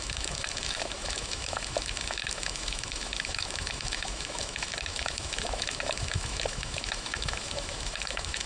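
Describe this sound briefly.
Underwater reef ambience heard through a GoPro's waterproof housing: a dense, irregular crackle of sharp clicks, typical of snapping shrimp, over a low muffled rumble.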